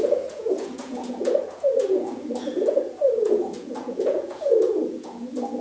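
Domestic pigeons cooing: a run of falling coos, one about every half second, with sharp ticks among them.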